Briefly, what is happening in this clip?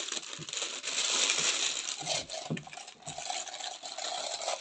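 Plastic piping bags rustling and crinkling as they are handled and fitted into glasses, with small taps and clicks throughout.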